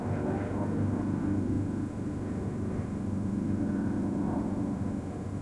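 Distant shouts and calls from soccer players and onlookers over a steady low drone.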